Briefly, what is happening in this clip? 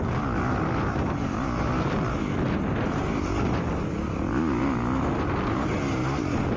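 Dirt bike engine heard from on board while it is ridden around a motocross track, its pitch rising and falling again and again as the throttle is opened and closed.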